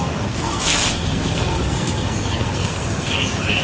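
Short, high animal chirps in the last second, with a brief hiss about a second in, over a steady low background rumble.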